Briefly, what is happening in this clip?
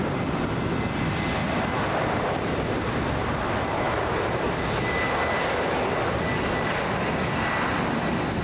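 Jet airliner engines running with a loud, continuous roar.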